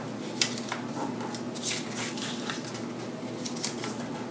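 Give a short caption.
Cardstock being folded by hand along its score lines and pressed flat against a scoring board: irregular light crackles and taps of stiff paper.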